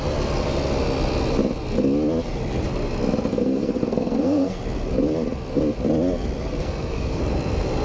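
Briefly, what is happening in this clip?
Dirt bike engine under way, its pitch rising and falling over and over as the throttle is opened and closed.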